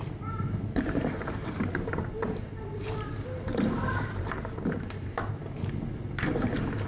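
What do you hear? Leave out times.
Metal ladle stirring soup in an aluminium pot: liquid sloshing, with scattered knocks and clicks of the ladle against the pot.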